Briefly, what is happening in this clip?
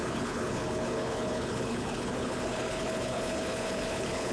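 Drilling rig machinery running loudly and steadily.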